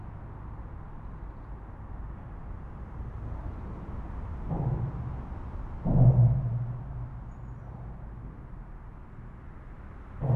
Court-St.-Étienne, Belgique - N25 à Suzeril
A dense trafic on the local highway, called N25. The bangs sounds are coming from a bridge.